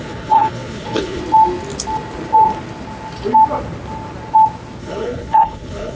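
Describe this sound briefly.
Pedestrian crossing signal beeping faintly.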